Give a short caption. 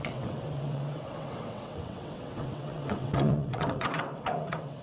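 Steel slide-bolt latch on a wooden trap-door frame being drawn back.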